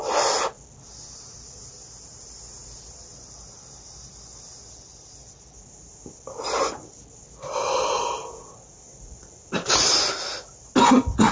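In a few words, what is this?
vape inhale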